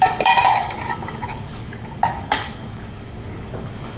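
Metal spoon clinking against a tin can while scraping canned table cream (media crema) into a pot: two ringing clinks near the start, then two sharper taps about two seconds in.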